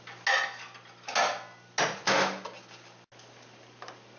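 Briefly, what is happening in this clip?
A countertop microwave oven: clicks and knocks as the door is shut and the keypad pressed.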